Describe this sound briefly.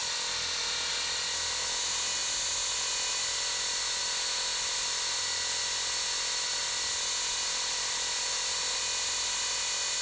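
Electric motors and rotors of a radio-controlled aircraft in hovering flight, heard up close from its onboard camera: a loud, steady whine made of many pitched tones that hardly change in pitch.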